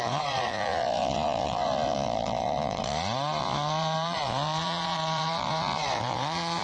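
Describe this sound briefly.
Stihl MS 381 two-stroke chainsaw running at full throttle, ripping lengthwise along the grain of a mahogany log.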